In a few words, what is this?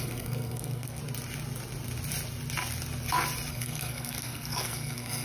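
sizzling rice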